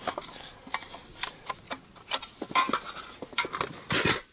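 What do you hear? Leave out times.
Small hard clicks and rattles of camera gear being handled, as filters and their holder are taken out and fitted.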